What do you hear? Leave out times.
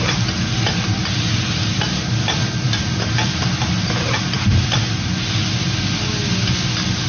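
Food sizzling on a hot teppanyaki griddle while metal spatulas scrape and click against the iron plate, turning bean sprouts and vegetables.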